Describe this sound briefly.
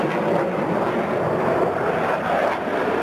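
Jet engines of a BAE Hawk Mk120 and Saab Gripen fighters manoeuvring overhead: a continuous rushing jet noise that swells and fades.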